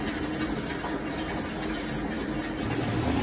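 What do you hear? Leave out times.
Bath water running from the tap into the tub, a steady rush.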